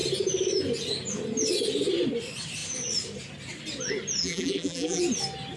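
Fantail pigeons cooing in several rolling bouts, each a second or so long. Short, high chirps of small birds sound over the top.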